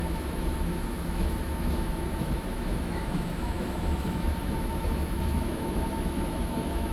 Zhonghe St., Shulin Dist., New Taipei City - Small alley
Small alley, Near rail station, Traffic Sound, Traveling by train
Sony PCM D50+ Soundman OKM II